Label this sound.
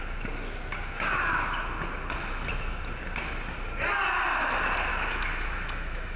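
badminton shuttlecock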